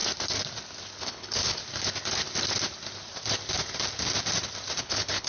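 Flour-batter fish bait frying in hot oil in a wok, faintly sizzling with irregular crackles and pops.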